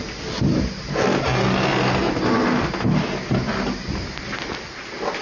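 A few dull knocks with rubbing and scuffing against a wooden bedside cabinet as it is being painted.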